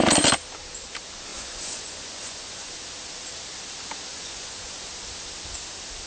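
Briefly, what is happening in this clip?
Husqvarna 445 two-stroke chainsaw being pull-started.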